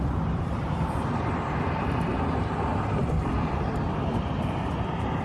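Steady road and wind noise inside a car cruising at highway speed: a low rumble with a hiss over it.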